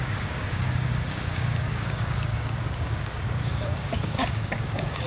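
Outdoor ambience: a steady low rumble with scattered faint clicks and rustles, and a short steady-pitched animal call near the end.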